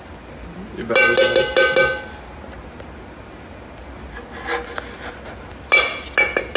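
A metal scraper rapped against a stainless steel bowl to knock off scraped-out engine oil-pan sludge: a quick run of about five ringing metallic taps about a second in, and another run of about five near the end.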